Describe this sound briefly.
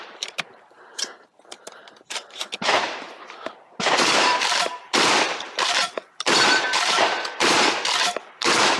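A Templeton Arms T1000 12-gauge shotgun firing a string of shots at targets. The action is cycled between shots.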